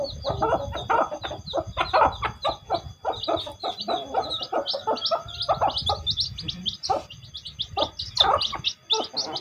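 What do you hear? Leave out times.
Free-range village chickens clucking while they feed on scattered grain.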